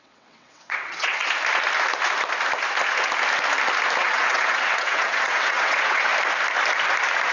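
Audience applause breaking out suddenly about half a second in after a brief hush, then holding steady and dense.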